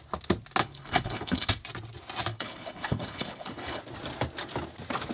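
Cardboard packaging being handled: rustling, scraping and many small irregular taps and clicks as hands move and pull out the inserts inside a box.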